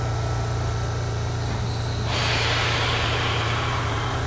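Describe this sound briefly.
Keihan 13000-series electric train standing at an underground platform with a steady low hum.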